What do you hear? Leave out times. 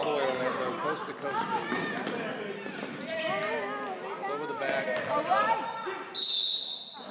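Basketball game in a gym: the ball bouncing on the court floor, with players and spectators shouting, echoing in the hall.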